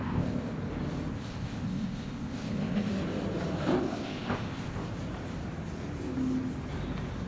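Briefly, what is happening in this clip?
Handheld eraser rubbing across a whiteboard in repeated wiping strokes, the scratchy swish rising and falling with each stroke.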